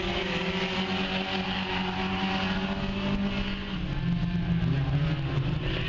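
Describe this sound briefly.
A pack of small saloon race cars lapping a clay speedway oval, several engines running and revving at once, their pitches overlapping and rising and falling as the cars accelerate and lift through the bends.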